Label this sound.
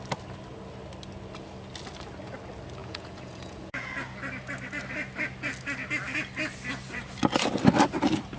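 rooster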